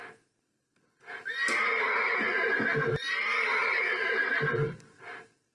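Horse neighing twice in a row, starting about a second in and dying away about five seconds in.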